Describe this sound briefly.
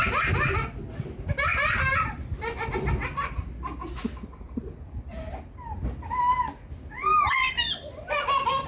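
Small children laughing: several bursts of high-pitched, pulsing belly laughs and giggles.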